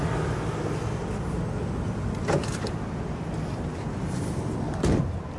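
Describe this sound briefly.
Car driving slowly, heard from inside the cabin: a steady low rumble of engine and tyres. Three short knocks break it.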